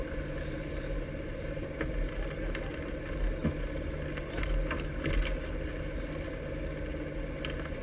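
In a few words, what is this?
boat motor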